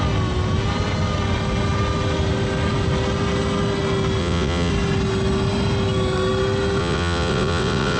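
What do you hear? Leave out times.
Electric motors and twin propellers of a Banana Hobby V-22 Osprey RC tiltrotor in flight: a steady propeller whine.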